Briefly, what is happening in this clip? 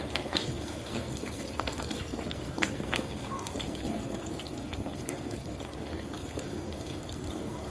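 Thick tomato stew simmering in a metal pot: a steady bubbling and spluttering with many small scattered pops.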